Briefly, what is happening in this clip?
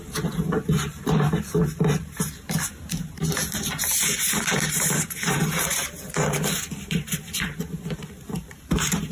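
Origami paper being handled, folded and creased by hand on a tabletop: irregular rustling, sliding and scraping of the paper.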